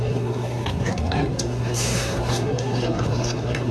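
A person chewing a mouthful of cereal in milk, with a few faint clicks of a spoon against a plastic bowl. A steady low hum runs underneath.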